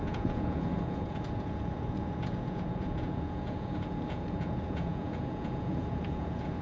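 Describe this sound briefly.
Steady cabin noise of an Airbus A340-300 taxiing, its four CFM56 engines at idle thrust heard through the fuselage as a low drone with a constant high tone over it.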